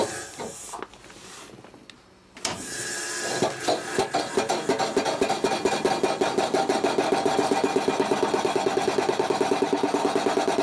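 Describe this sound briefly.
Cricket bat knocking-in machine running, its mallet head striking the face of the bat in a rapid, steady hammering, compressing the willow to prepare a new bat for play.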